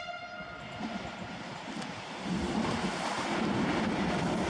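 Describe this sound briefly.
A Bombardier Traxx E186 electric locomotive sounds one short horn blast.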